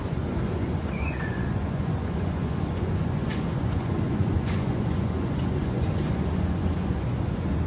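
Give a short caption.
Insects trilling in one steady, unbroken high-pitched tone.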